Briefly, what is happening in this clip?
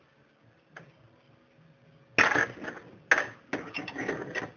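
Metal hand tools from a tap and die set, a die stock and a T-handle tap wrench, clinking and rattling as they are handled and set down on a table, in four or so bursts of sharp clatter.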